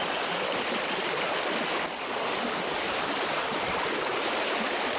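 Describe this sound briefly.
Creek water running, a steady rush without a break.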